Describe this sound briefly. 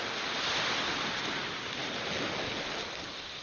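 Sea waves breaking and washing up a shingle beach.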